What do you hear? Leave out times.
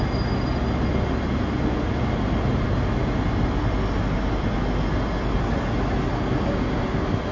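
Railway train running: a steady rumble with a low hum underneath.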